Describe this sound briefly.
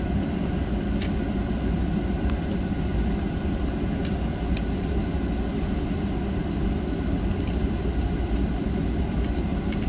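Steady cabin noise of a Boeing 737-900 taxiing, heard from inside the cabin: the low rumble of its CFM56-7B engines at taxi power with the airframe's hum.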